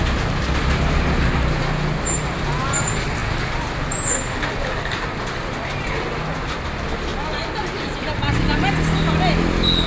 Zhongzheng St., Luodong Township - walking in the Market
Rainy Day, Walking in the traditional market, Zoom H4n+ Soundman OKM II
Yilan County, Taiwan, 7 November 2013